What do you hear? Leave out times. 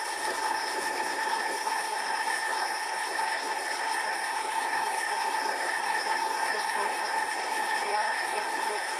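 Sieg SC4 bench lathe running steadily under power feed while a boring bar takes a roughing cut in a cylinder casting: an even whine with a high hiss.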